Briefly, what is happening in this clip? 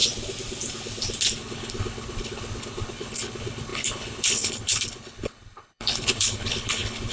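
Tempering of green chillies, mustard seeds and curry leaves frying in a little hot oil in a small pan, with a faint sizzle and scattered crackles and pops.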